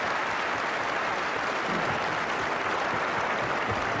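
A large audience applauding: steady, dense clapping from many hands.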